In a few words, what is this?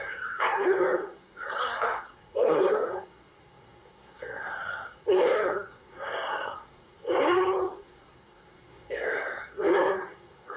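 breathing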